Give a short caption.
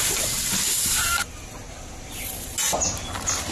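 Water poured into a hot wok of frying vegetables, hissing and sizzling loudly.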